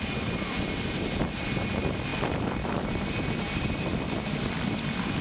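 PZL Mi-2 air-ambulance helicopter standing on the ground with its twin turbine engines running and main rotor turning: a steady high turbine whine over loud, even rotor and exhaust noise.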